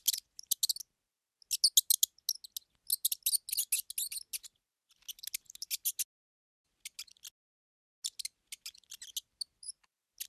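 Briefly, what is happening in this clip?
Mice squeaking.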